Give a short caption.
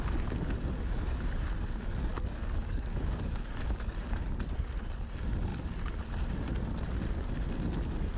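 Riding noise of a Santa Cruz Bronson mountain bike on a dirt trail: wind rushing over the microphone and tyres rolling over dirt make a steady low rumble, with small clicks and rattles.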